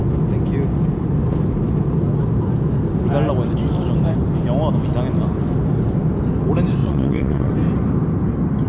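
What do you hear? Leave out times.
Steady, loud drone of an airliner cabin in flight, with brief voices over it.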